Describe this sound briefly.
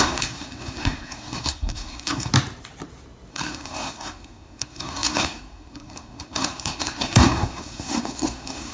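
A cardboard shipping box being opened by hand: packing tape torn and box flaps pulled and folded back, with scattered rustling, scraping and sharp cardboard cracks.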